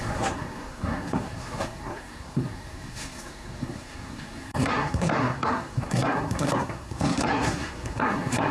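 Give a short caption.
Kitchen knife chopping vegetables, onion among them, on a wooden cutting board.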